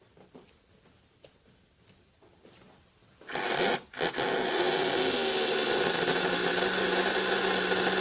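Small electric motor running at speed for about five seconds with a steady, buzzing whir. It starts about three and a half seconds in, stutters briefly once, then cuts off abruptly. Before it starts there are faint clicks of the motor being handled.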